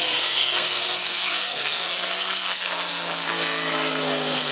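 Drag car's engine held at high revs through a burnout, its pitch dipping briefly about two seconds in, over the steady hiss of the spinning rear tyres.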